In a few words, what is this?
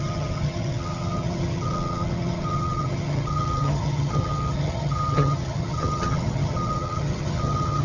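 excavator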